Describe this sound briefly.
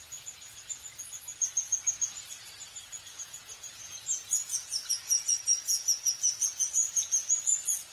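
Recorded downy woodpecker calls.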